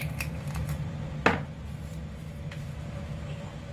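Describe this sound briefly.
Spice jars being handled on a kitchen counter.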